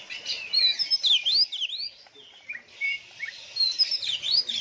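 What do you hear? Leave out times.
Oriental magpie-robin singing: rapid runs of high, sweeping whistled notes in lively phrases, broken by a few short pauses.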